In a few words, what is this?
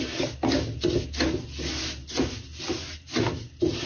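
stirring spoon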